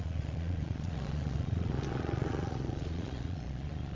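A motor running steadily with a low, even hum, and a few faint clicks over it.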